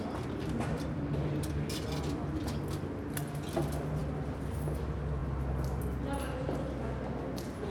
Poznan, Piatkowo district, Szymanowskiego tram stop - ticket machine
a few people gathered around a ticket machine on a tram stop waiting for their turn to get their ticket.
Poznan, Poland, 2 March 2014